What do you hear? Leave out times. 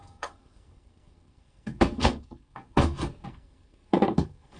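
Wooden cabinet panel being knocked and wrenched loose from the boat's joinery. It gives a string of hard knocks and thumps.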